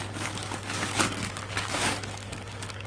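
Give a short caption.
Thin black plastic bag crinkling and rustling in irregular bursts as hands pull and fold it open around a cardboard parcel.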